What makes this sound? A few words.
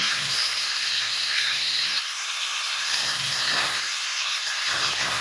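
angle grinder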